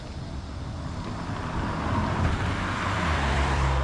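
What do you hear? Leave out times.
A motor vehicle passing close by on a street.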